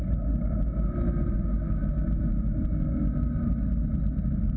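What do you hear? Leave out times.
Steady wind rumble and tyre noise from a mountain bike descending fast on an asphalt road, picked up by a GoPro Hero 3 camera.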